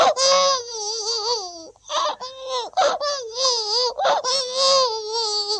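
A man's vocal imitation of a baby crying: a string of wavering, wailing infant cries with short catches of breath between them.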